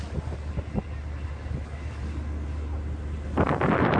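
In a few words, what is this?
boat engine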